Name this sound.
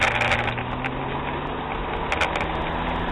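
car engine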